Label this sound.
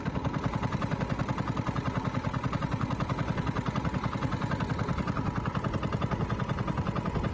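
boat engine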